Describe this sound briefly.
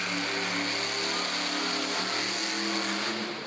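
Monster truck engine revving hard, its pitch rising and falling as the throttle is worked.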